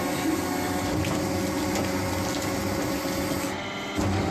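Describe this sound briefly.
Carpathian SMSA 110 sawmill machinery running, a steady mix of motor hum and whine.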